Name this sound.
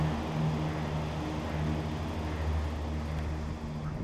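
cable car machinery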